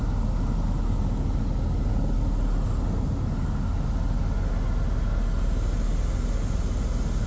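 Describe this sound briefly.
Helicopter in flight: engine and rotor running with a steady, loud low drone.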